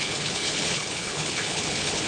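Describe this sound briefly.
Heavy thunderstorm downpour.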